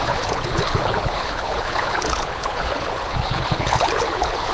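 Creek water running over shallow riffles: a faint, steady wash.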